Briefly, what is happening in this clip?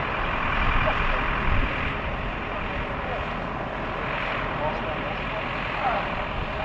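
Diesel engine of a Volvo military truck running steadily, with voices faintly in the background.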